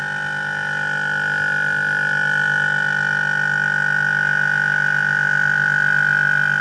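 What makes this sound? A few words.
air compressor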